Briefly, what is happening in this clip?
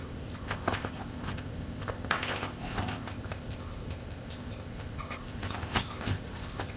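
Battery-powered robotic toy fish running in a glass bowl of water.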